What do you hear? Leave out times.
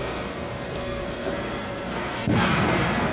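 Figure skate blades on rink ice.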